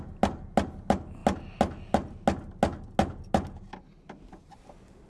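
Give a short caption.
Rapid sharp taps on a flathead screwdriver set against the fuel-pump locking ring.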